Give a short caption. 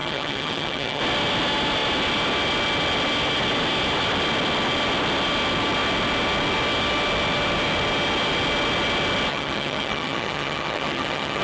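Onboard audio of an AXN Floater-Jet RC model plane's electric motor and propeller whining in flight, over heavy wind noise on the camera microphone.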